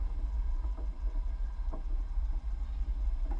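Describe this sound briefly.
A Jeep running steadily at low speed over a dirt off-road course, its engine under a heavy, constant deep rumble.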